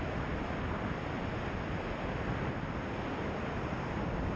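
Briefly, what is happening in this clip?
Steady rush of air streaming past a camera mounted outside a soaring glider, with no engine note.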